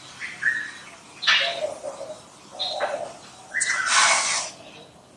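Birds calling in the trees: a dove's short low coos and brief chirps, with two louder hissy bursts, one about one and a half seconds in and a longer one about three and a half seconds in.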